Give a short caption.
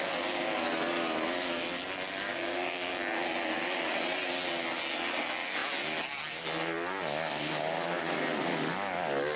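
Dirt bikes racing, their single-cylinder engines revving hard, the pitch climbing and dropping again and again as the throttle is worked.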